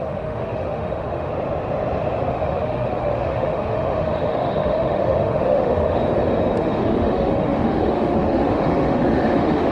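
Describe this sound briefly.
Two DB Class 218 diesel-hydraulic locomotives hauling an Intercity train across a high steel railway bridge.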